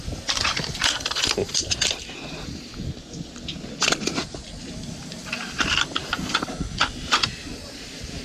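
Handling noise: a fish being turned in the hands and laid against a plastic measuring ruler on concrete, making clusters of sharp clicks and taps, over a steady low rumble.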